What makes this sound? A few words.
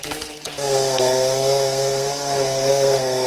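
airsoft gun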